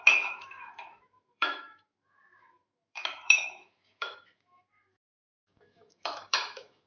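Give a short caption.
Metal spoon beating coffee in a ceramic mug, clinking rapidly against the mug's sides. It comes in about six bursts of quick strokes with short pauses between them.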